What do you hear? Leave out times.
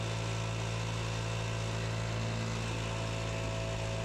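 Backpack leaf blower's small engine running steadily at idle, with a strong low hum that holds the same pitch throughout.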